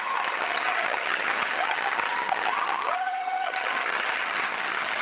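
Audience applauding loudly, with several rising and falling shouts and whoops over the clapping in the first few seconds.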